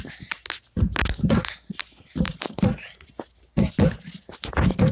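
Rough handling noise on a phone's microphone: rustling, scraping and dull bumps at an uneven pace of about two a second as the phone is jostled.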